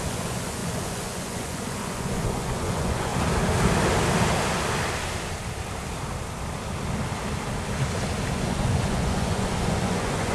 Laguna Verde, Región de Valparaíso, Chile - pacific ocean, waves
Laguna Verde, near Valparaiso, Chile. Sound of the waves and water flowing back over the sand, recorded near a power station
(Sony PCM D50, DPA4060)